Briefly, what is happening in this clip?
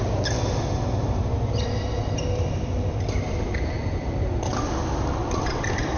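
Badminton rally: rackets striking a shuttlecock in a few sharp hits.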